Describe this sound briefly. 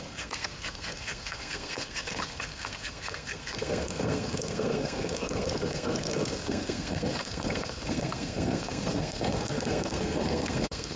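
Small wood-and-twig fire crackling in a clay hearth.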